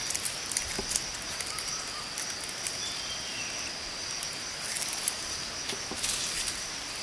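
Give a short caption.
Forest ambience: a steady high-pitched insect chorus.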